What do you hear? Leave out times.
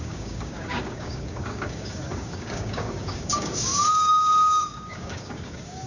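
A 1908 Borsig steam locomotive running with its train: a steady rumble and clatter of the wheels on the rails.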